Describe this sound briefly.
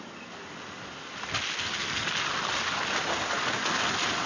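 Jeep Wrangler driving along a dirt track and passing close by: tyre noise that grows steadily louder as it approaches, with scattered sharp clicks of stones under the tyres.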